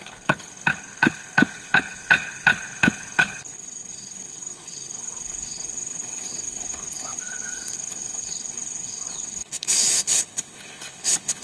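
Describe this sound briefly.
Insects chirring in a steady high drone.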